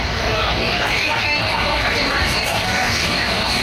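Voices of several people talking over a steady low rumble.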